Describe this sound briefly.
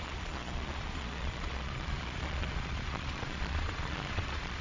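Steady rain falling, an even hiss with a low rumble underneath.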